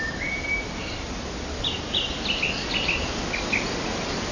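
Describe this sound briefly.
Birds chirping over a steady soft hiss of ambient noise.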